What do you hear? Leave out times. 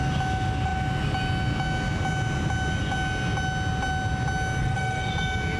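Electric commuter train approaching with a steady low rumble.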